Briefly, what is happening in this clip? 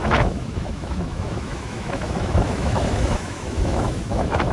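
Heavy storm waves breaking and washing over a shingle beach, with strong wind buffeting the microphone in a continuous low rumble. Several short surges of surf noise come as waves break.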